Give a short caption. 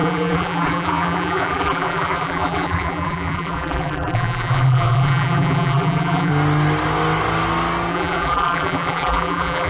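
Diesel pickup engine at full throttle on a chassis dynamometer, its pitch climbing slowly through long pulls.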